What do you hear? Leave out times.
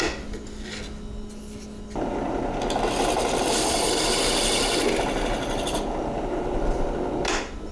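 Benchtop drill press running and cutting through a fiberglass circuit-board front panel in two bouts.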